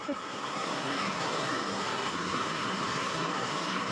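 Compressed-air cleaning equipment (a Tornador-type air gun and its air supply) running steadily, a loud motor-like drone with hiss over it.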